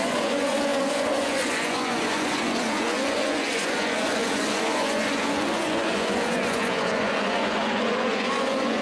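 A pack of USAC midget race cars lapping a dirt oval, several engines running at once, their pitches wavering up and down as the cars circulate.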